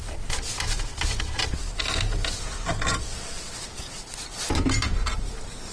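Allen key working small bolts out of the printer's sheet-metal motherboard cover: scattered light metallic clicks and scraping. A little before four and a half seconds in there is a louder knock as the metal cover plate comes free.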